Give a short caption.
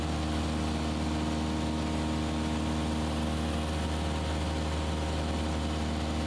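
Steady drone of a single-engine Cessna's piston engine and propeller in cruise, heard from inside the cabin.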